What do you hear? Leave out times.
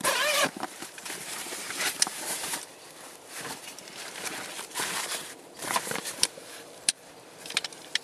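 Nylon fabric of a stuff sack and camp chair rustling as it is handled.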